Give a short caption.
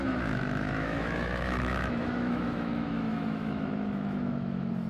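Motorcycle engine running while riding, its pitch rising as it accelerates.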